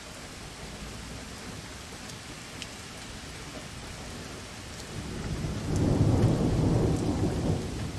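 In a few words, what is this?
thunderstorm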